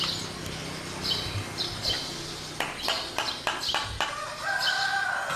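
Small birds chirping over and over. About three seconds in comes a quick run of some seven sharp clicks from pliers gripping a blue PVC pipe fitting. Near the end there is a longer held call with several pitches.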